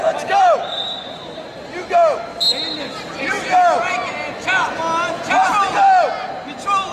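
Rubber-soled wrestling shoes squeaking on the mat in short chirps, several a second, as two wrestlers circle and hand-fight, amid shouting from the crowd.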